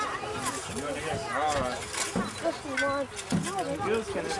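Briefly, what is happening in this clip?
Several voices chatter in the background while steel shovels scrape and knock in soil, digging the earth cover off a steaming hangi pit, with a few sharp clinks.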